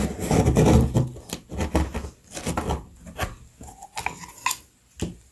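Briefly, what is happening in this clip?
Knife blade scraping and prying at the hard shell of a freshwater river clam, metal grating against shell.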